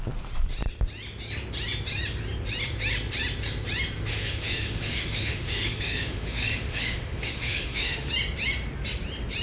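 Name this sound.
birds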